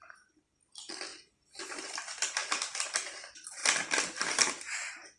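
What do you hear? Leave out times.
A plastic chip packet crinkling as a hand rummages inside it, with crisp crunches of multigrain chips being chewed.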